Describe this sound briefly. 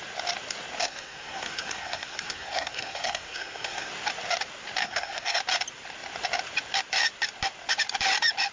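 A cutting tool turning down a rotating steel vise-screw blank on an improvised lathe.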